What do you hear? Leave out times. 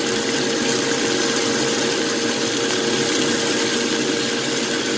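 Strips of pork sizzling in hot oil in a frying pan, a steady hiss, with a constant mechanical hum and tone under it.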